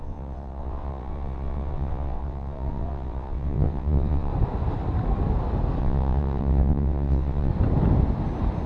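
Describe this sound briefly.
Wind rushing over a camera microphone during paraglider flight.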